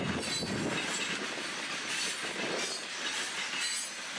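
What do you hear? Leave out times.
Loaded freight hopper and gondola cars rolling past on steel wheels: a steady rumble with clickety-clack over the rail joints and sharp clanks and squeaks.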